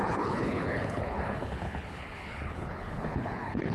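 Distant fireworks popping, a few sharp cracks close together about three and a half seconds in, over a steady rushing outdoor background.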